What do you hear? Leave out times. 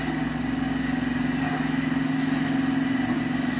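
Steady engine hum, running at an even idle.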